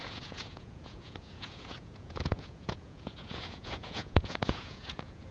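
Scattered fingertip taps and clicks on a smartphone touchscreen, with soft rustling between them. The taps come in small clusters, the loudest a little past halfway.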